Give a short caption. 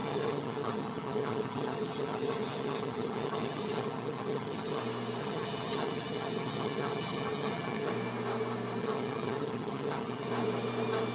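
Vertical bandsaw running steadily with a constant motor hum, its blade cutting a curve through a sheet of HDPE plastic, the higher cutting noise coming and going as the sheet is fed.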